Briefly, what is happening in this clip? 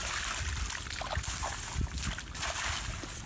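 Splashing and sloshing in the shallow muddy water of a flooded rice paddy as a person wades and works a hand hoe and his hands through it. Irregular splashes.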